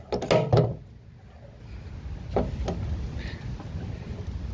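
Dent puller being worked on a pin spot-welded to a car body panel: a quick run of sharp metallic clacks, then a low rumble with a few light clicks and one more sharp clack near the end.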